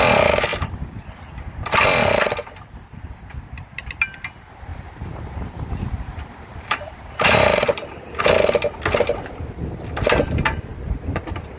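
The two-stroke single-cylinder engine of a 1977 Yamaha GT80, kicked over, fires and revs in about five short bursts of under a second each, dying between them. The engine wants to run but won't keep going, which the owner puts down to a carburetor that needs cleaning and a poorly grounded ignition coil.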